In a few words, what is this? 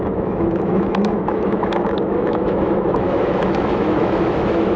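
bicycle ride wind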